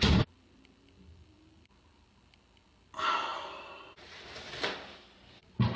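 A bathroom door shuts with a bang right at the start, then softer rustling, and a sharp knock about five and a half seconds in as a person sits down on the toilet seat.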